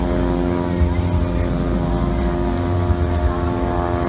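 Steam locomotive standing at the station platform, idling with a steady hum over a low rumble.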